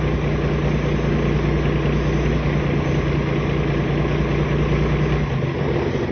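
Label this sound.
engine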